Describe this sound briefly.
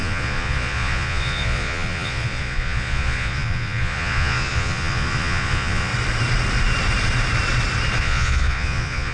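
Skis sliding and scraping over packed snow in a steady hiss, with a low wind rumble on the camera's microphone.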